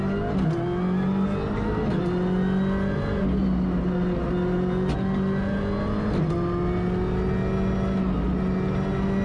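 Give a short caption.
Ford Fiesta R5 rally car's turbocharged 1.6-litre four-cylinder engine heard from inside the cabin at full stage pace, revving up in repeated rising sweeps with a quick drop at each gear change.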